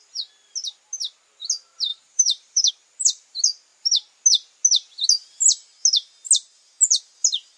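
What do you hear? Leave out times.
Saffron finch singing.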